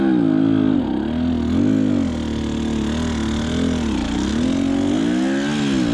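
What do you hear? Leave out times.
Two-stroke dirt bike engine, a Husqvarna TE300, being ridden with repeated bursts of throttle. The revs rise and fall over and over, with short drops between the pulls.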